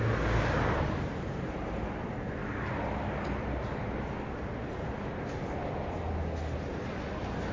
Toulouse, France - crossing under the highway
in the centre of the pedestrian crossing under the highway
Captation : ZOOMH6
France métropolitaine, France, 30 January 2022